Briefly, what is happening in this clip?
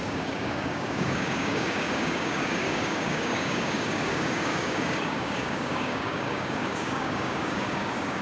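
Steady rumbling noise of rail travel, a train running and station surroundings.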